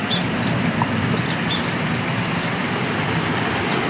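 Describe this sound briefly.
OO gauge model train, a steam locomotive hauling mineral wagons, running along garden track.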